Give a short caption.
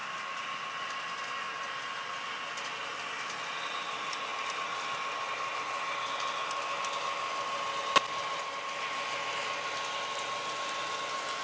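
Model trains running on O and G gauge track: a steady whir of electric motors and metal wheels on the rails, with a high steady hum.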